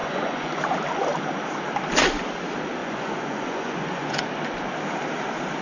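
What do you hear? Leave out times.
Steady rush of shallow river current flowing through riffles. A few sharp clicks and knocks cut in.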